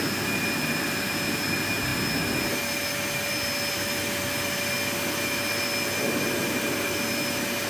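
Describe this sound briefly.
Electric blow dryer running steadily on a husky's damp coat after a bath.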